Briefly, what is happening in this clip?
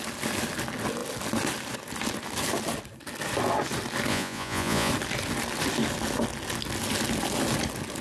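Thin clear plastic bag crinkling and rustling as hands handle it and pull it open: an unbroken run of irregular crackles.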